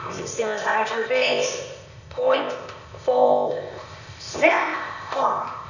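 A woman's voice calling short drill commands, about one a second, over a steady low hum.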